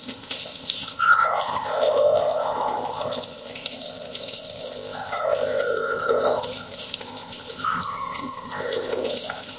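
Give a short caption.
Shelter dogs howling and whining in drawn-out calls that bend up and down in pitch, coming in about five bouts and echoing in the kennel, over a steady hiss of running water.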